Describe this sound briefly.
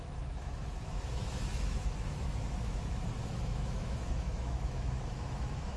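Car driving at speed: a steady low drone of engine and road noise.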